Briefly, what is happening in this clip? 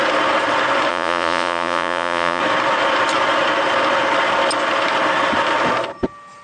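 Thiel Duplex 158 milling machine running steadily with a drill in its spindle, a machine hum with a steady whine.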